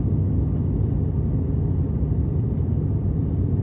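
Steady low rumble of an airliner's cabin in climbing flight: engine and airflow noise heard from a window seat over the wing.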